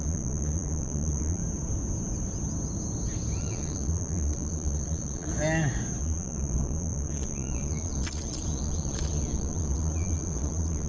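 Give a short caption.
Steady, high-pitched insect drone that holds one unbroken tone throughout, over a low rumbling background. A few light clicks and knocks are scattered through it.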